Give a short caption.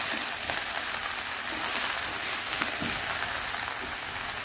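Chopped bottle gourd sizzling in hot oil in a steel kadhai, with a steel spatula scraping and clicking against the pan as it is stirred.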